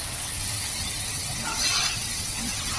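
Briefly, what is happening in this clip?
Tofu-and-batter patties frying in hot oil in a wok: a steady loud sizzle with sharp crackles, starting suddenly as the first spoonful of batter drops in. The sizzle swells several times as more batter goes into the oil.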